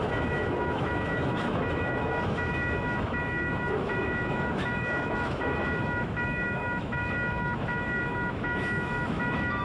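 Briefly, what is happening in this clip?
Railway cars of a passing train rolling by, wheels clicking over rail joints, with several steady high-pitched tones ringing over the rolling noise.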